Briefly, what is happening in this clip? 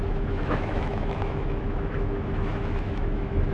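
Steady drone of a ship's machinery with a constant hum, under wind buffeting the microphone.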